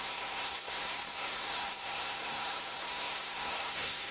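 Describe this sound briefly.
Steady loud hiss with a constant high whine from a machine running in the workshop.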